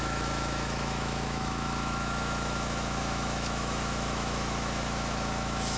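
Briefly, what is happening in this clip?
Champion 100520 inverter generator's engine running steadily, freshly started.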